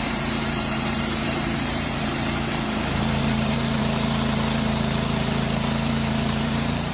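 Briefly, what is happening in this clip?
Rhino 700 series portable band sawmill running and cutting through a log.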